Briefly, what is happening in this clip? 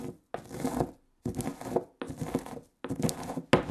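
Stone pestle in a stone mortar crushing and grinding rock salt with toasted mustard and fennel seeds into a seasoning. It starts with a few separate knocks.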